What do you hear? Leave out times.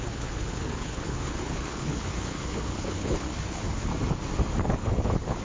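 Wind buffeting the microphone of a moving motorcycle, over the low rumble of its engine and the surrounding road traffic.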